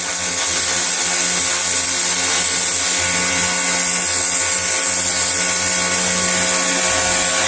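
Ryobi pressure washer running steadily under load, its motor humming as the high-pressure jet hisses onto wooden bench slats.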